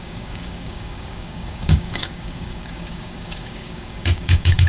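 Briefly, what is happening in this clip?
Sharp clicks and knocks from stamping with a MISTI stamp positioning tool and an ink pad.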